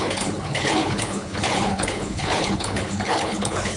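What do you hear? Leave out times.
Automatic spring coiling machine running steadily, with a hum under a regular, rapid mechanical clicking as it feeds wire and coils and cuts small steel springs.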